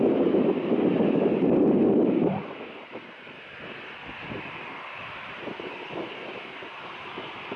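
Airbus A320 taxiing, its jet engines giving a steady whine. Heavy wind buffets the microphone with a loud rumble that drops away suddenly about two seconds in.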